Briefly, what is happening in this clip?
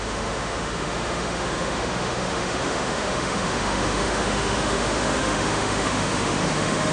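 JCB backhoe loader's diesel engine running steadily while the front bucket pushes soil.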